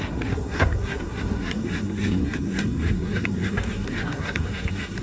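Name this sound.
ambience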